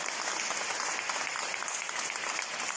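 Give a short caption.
Audience applauding in a large stone church nave: dense, steady hand-clapping.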